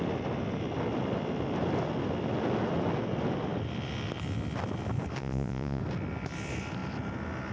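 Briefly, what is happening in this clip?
Wind buffeting the microphone of a moving motorcycle, over the steady running of the motorcycle's engine.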